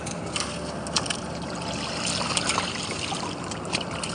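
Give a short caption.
Lake water sloshing and dripping as a carp weigh sling is pulled through the shallows and lifted out, with water draining off it in small scattered splashes and drips.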